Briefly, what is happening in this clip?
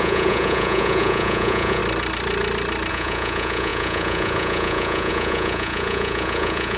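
Volkswagen Transporter T5 1.9 TDI four-cylinder diesel idling, with a steady whine from its failing power steering pump, whose internal mechanism is damaged. The whine briefly drops away a few times.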